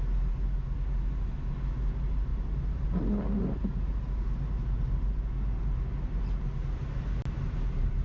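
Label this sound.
car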